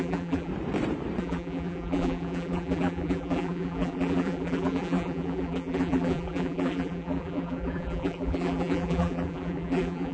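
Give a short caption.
Fireworks crackling and popping without a break, a dense rapid run of small bangs over a steady rumble, as a display goes off with heavy smoke.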